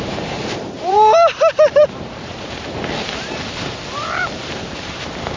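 Steady rush of wind on the microphone as a snowboard rides through deep powder, with a loud whoop about a second in: a rising call that breaks into four quick hoots. A fainter call follows near the middle.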